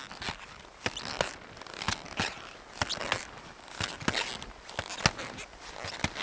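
Footsteps crunching into snow, about one step a second, as someone climbs on foot.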